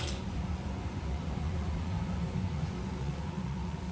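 Steady low hum of laboratory ventilation, the fume hood and room exhaust fans running. A short rustle comes about a quarter second in.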